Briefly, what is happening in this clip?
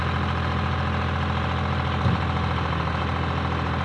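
Dynahoe 160 backhoe's engine running steadily while the front loader bucket is raised and lowered on its hydraulics.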